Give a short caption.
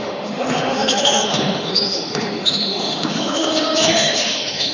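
Sound of a basketball game in a gym.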